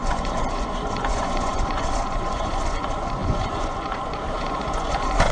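Bicycle riding noise picked up by a GoPro on the move: a steady rush of wind over the microphone with tyre and drivetrain hum, and a single short knock about five and a half seconds in.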